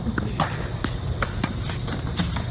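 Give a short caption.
Tennis ball being hit back and forth on a hard court.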